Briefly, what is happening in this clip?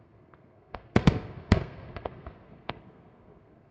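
Aerial firework shells bursting, each a sharp bang with a fading tail.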